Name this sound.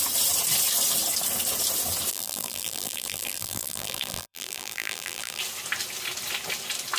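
running water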